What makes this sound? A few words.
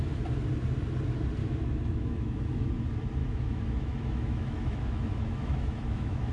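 car air conditioner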